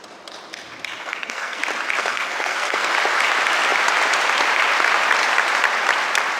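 Large audience applauding, swelling over the first couple of seconds into steady clapping, with a few nearby claps standing out sharply.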